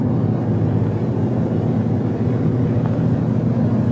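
Lockheed P-38 Lightning's engines running, a steady low drone that does not change.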